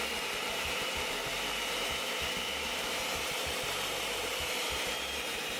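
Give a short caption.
Countertop blender running on high, chopping cilantro and chiles in lime juice into a green sauce.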